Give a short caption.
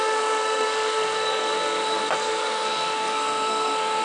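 Vacuum cleaner running with a steady whine as its nozzle sucks up dust that a paintbrush is scrubbing off the back of a CRT television.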